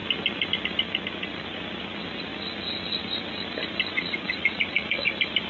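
A rapid series of short, high chirps, about seven a second, in two bouts: a short one at the start and a longer, louder one from about four seconds in. Beneath it is faint steady forest ambience with a thin high hum.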